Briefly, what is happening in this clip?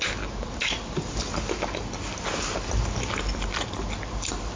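A person biting and chewing pan-fried chicken wings, with a few sharp clicks of the bite.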